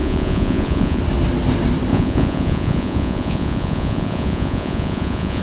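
Interior noise of a Tokyo Metro Marunouchi Line train running: a steady low rumble of wheels and motors, easing a little as the train nears the station.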